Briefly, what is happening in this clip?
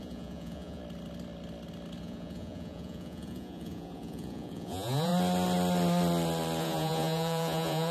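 Gas chainsaw running steadily at a log.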